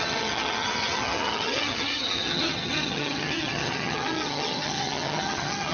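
Several 1/8-scale nitro RC buggy engines revving up and down as the cars race a dirt track. Their high-pitched whines overlap and keep rising and falling through the corners.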